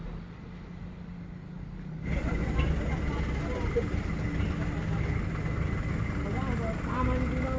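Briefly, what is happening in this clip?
Truck engine idling with a steady low hum.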